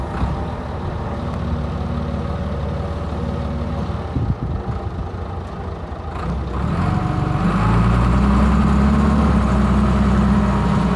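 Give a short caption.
1990 Kalmar LMV DC 10-600 ten-tonne diesel forklift running and driving off.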